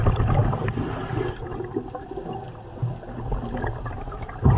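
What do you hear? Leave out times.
Underwater breathing of a surface-supplied (hookah) diver: bursts of exhaled bubbles gurgling from the regulator, with the air hiss of each breath.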